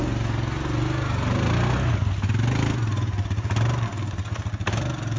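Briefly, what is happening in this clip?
Yamaha Viking side-by-side's single-cylinder engine running under load, rising and falling in repeated surges of throttle as it crawls out of a muddy creek gully and over rough ground.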